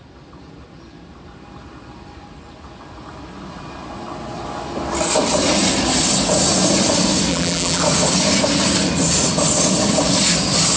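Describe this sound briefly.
A ČD class 680 Pendolino electric train passes a level crossing.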